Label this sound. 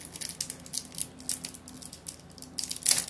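packaging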